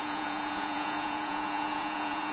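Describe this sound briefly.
Homemade desktop CNC router running: the spindle motor whirs steadily.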